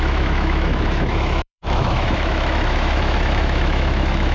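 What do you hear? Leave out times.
1961 Massey Ferguson 65's 3.3-litre four-cylinder diesel engine running steadily.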